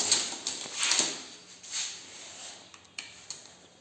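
Several short handling noises, rustling and scraping, in the first two seconds, then fading to quiet room sound.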